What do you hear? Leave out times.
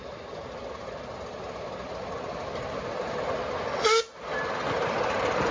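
Miniature ridable railway train approaching along the track over a wooden bridge, its running noise growing steadily louder as it nears.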